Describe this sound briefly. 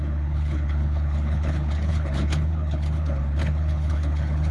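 Skid steer loader's engine running steadily while it works a rock rake bucket, with rocks knocking and clattering against the steel tines.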